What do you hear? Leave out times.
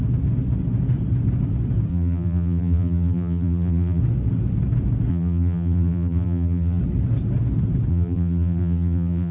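Steady cabin noise inside an Airbus A330 airliner on its descent: the low, even drone of the engines and the airflow past the fuselage, with a faint low hum under it.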